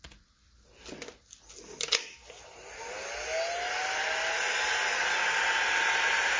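A few light handling knocks, then an electric heat gun switches on about two and a half seconds in: its fan whine rises as it spins up and settles into a steady blowing hiss.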